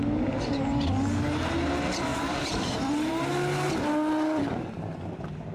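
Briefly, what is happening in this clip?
Audi Sport Quattro S1 rally car's turbocharged five-cylinder engine revving hard in repeated bursts as it drifts on loose dirt, the pitch climbing and dropping with each press and lift of the throttle.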